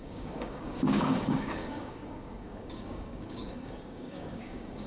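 A dish or pan clattering against the compost container as kitchen waste is tipped in: one loud knock about a second in, two or three smaller knocks right after, then faint rustling of the scraps.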